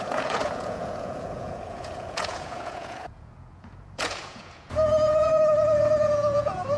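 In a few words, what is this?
skateboard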